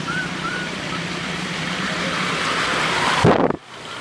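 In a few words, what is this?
outdoor ambience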